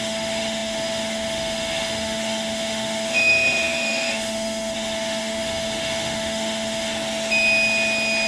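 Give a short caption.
Steady hum and airy hiss of a hot-air rework gun and BGA heating station running.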